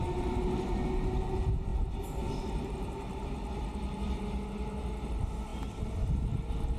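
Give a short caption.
Trenitalia E.464 electric locomotive accelerating away with its regional train: the electric whine of its traction drive rises steadily in pitch over the rumble of the wheels, and the whole sound fades gradually as the train draws away.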